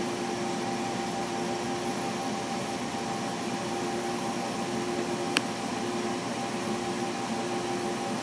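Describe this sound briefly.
Trotec laser cutter running while vector cutting acrylic.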